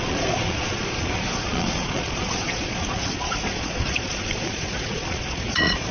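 Silicone spatula stirring a thick yogurt-and-spice marinade in a glass bowl: faint soft scraping and squishing. Near the end comes one sharp clink against the glass, which rings briefly.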